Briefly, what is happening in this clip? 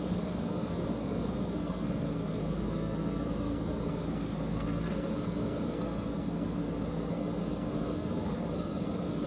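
JCB backhoe loader's diesel engine running steadily at constant speed.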